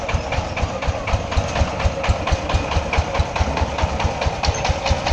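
Single-cylinder diesel engine of a two-wheeled power tiller with a trolley, running with a steady, even putt-putt of about four or five beats a second.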